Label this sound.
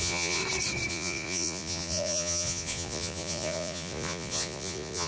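paintbrush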